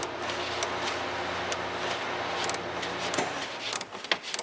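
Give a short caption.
Small wrench working the negative battery terminal clamp bolt loose: scattered light metal clicks and taps.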